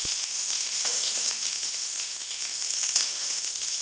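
Whole small brinjals (eggplants) sizzling steadily in hot sesame oil in a kadai over a medium flame. A steel spatula nudges and turns them, giving a few faint clicks against the pan.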